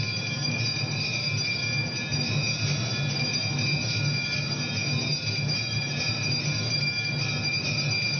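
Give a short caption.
Temple bells ringing without pause during aarti: a steady high ringing over a dense, busy low din, with no let-up.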